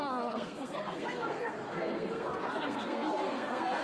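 Crowd chatter: many voices talking over one another.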